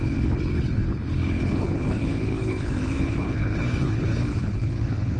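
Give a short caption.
Dirt bike engine running hard under the rider, its pitch rising and falling repeatedly with throttle and gear changes as it is ridden along a dirt trail.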